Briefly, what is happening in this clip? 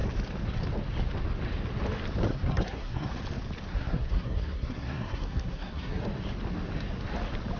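Wind buffeting an action camera's microphone on a mountain bike riding fast down a dirt trail, with frequent knocks and rattles from the bike over the bumps.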